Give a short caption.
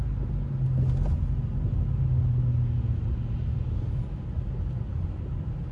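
Car engine and road rumble heard from inside the cabin.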